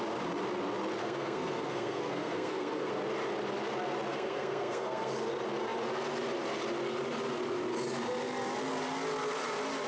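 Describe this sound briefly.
Several dirt-track sportmod race cars' engines running together on the oval, their pitch rising and falling as they accelerate out of and lift into the turns.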